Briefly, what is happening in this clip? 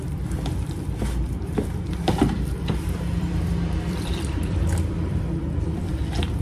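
Hands kneading and squishing damp corn masa dough in a glass baking dish, with small clicks and scrapes.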